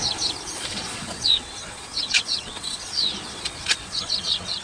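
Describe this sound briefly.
Small birds calling with many quick, falling chirps.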